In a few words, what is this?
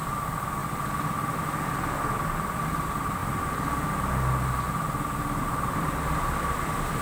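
background hum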